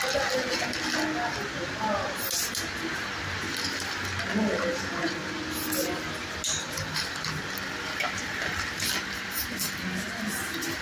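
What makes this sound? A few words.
voices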